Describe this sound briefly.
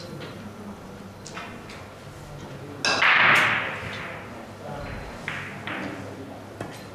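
Sharp clicks of pool balls and cue tip on a heyball table, each with a brief ringing tail.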